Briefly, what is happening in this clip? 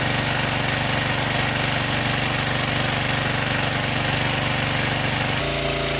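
Engine-driven water pump running steadily with a constant drone.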